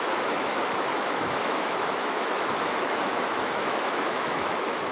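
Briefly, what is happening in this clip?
Shallow mountain river rushing over stony rapids: a steady, even wash of white water.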